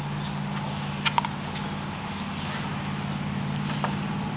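A steady low mechanical hum, with two faint short clicks about a second in.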